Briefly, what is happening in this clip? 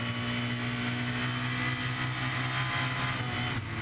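Peugeot 207 S2000 rally car's 2.0-litre naturally aspirated four-cylinder engine running hard at high revs, heard from inside the cockpit. The revs hold steady for long stretches.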